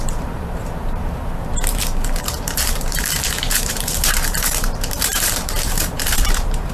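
Foil trading-card pack being torn open and crinkled by hand, starting about one and a half seconds in and running until just before the end.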